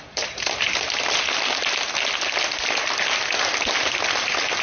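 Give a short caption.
A group of young children clapping their hands: a few scattered claps.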